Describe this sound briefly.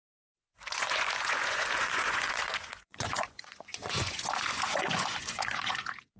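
A run of short clips joined by abrupt cuts.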